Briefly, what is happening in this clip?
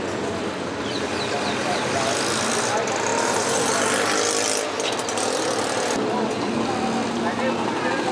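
Busy street ambience: a steady mix of motor traffic and many people talking at once.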